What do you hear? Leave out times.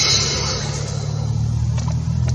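A steady low mechanical hum like an idling engine.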